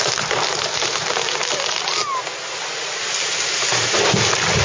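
Falling old-growth Sitka spruce: branches snapping in a dense run of cracks, then a swelling rush of falling limbs and debris with a couple of low thuds about four seconds in, before it dies away.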